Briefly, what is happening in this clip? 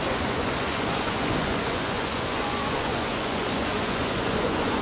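A special-effects flood: a steady torrent of water rushing and crashing down steps and across a film-set floor.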